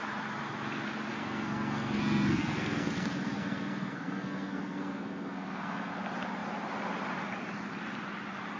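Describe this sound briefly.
Many crows cawing together.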